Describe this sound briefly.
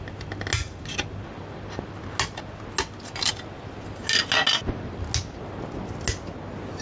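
Sprue cutters snipping plastic model-kit parts off their runner: a series of sharp clicks and snaps, some coming in quick clusters, with the plastic sprue clicking as it is handled.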